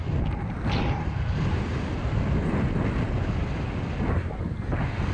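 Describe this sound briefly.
Airflow buffeting the microphone of a camera on a paraglider in flight: a steady, heavy wind rumble with a few short gusty rustles.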